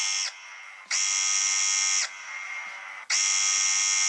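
Smartphone earthquake-alert alarm sounding: a harsh buzz about a second long, repeating roughly every two seconds, with a fainter tone between the buzzes. It is the alert the phone gives when the ESP32's MPU6050 accelerometer picks up a jolt.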